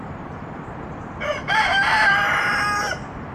rooster Barney -Mountain blvd. Oakland - Mountain blvd. Oakland
rooster Barney and his wake-up call as a part.1. from series of recordings of three weeks residence on Mountain blvd. *** updated daily